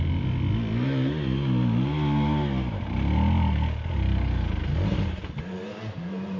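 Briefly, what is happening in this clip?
Enduro dirt bike engine revving hard and repeatedly on a steep muddy climb.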